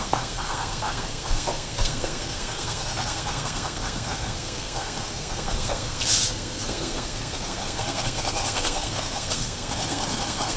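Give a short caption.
Graphite pencil scratching on paper in continuous shading strokes, faint, with a few short louder scrapes.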